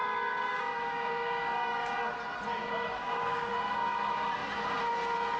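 Several car horns held down at once in a long, continuous celebratory blare, their steady tones overlapping.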